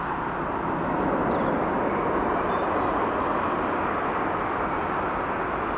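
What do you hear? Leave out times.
Jet airliner arriving.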